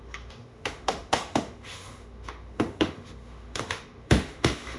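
Rigid vinyl plank flooring being handled and tapped into place: a dozen or so sharp, irregular knocks and clicks, several in quick pairs.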